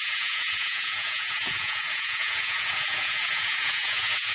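Bacon strips sizzling in a hot non-stick frying pan, a steady hiss.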